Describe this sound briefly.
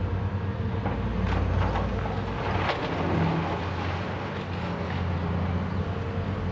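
Cat hydraulic excavator's diesel engine running steadily under load while its demolition grapple tears into a building.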